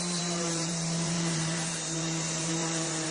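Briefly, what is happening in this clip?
DeWalt 5-inch random orbit sander running with 80-grit paper against thick drywall joint compound. It gives a steady motor hum that wavers a little in pitch, under the rough hiss of the disc scrubbing the mud.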